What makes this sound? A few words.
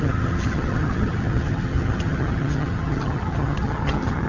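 road traffic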